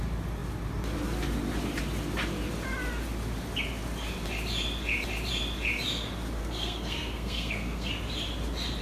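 Domestic cat giving a quick run of short, high-pitched chirping mews, starting about three and a half seconds in, over a steady low hum.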